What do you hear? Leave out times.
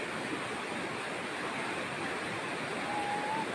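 Fast-flowing river in spate rushing steadily below the crossing, a constant even roar of water.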